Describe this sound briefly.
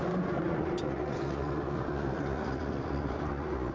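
A motor vehicle's engine running steadily at close range, a loud, even low drone with a constant hum.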